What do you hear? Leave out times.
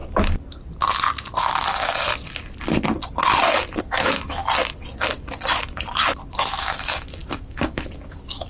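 Close-miked eating of mantis shrimp: repeated crunching bites and chewing, with sharp crackles coming thick and irregular.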